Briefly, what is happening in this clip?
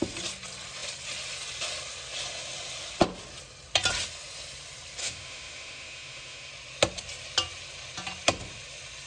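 Ground beef sizzling in hot oil in a stainless steel pot as a spoon breaks it up, with irregular sharp knocks and scrapes of the spoon against the pot over the steady frying.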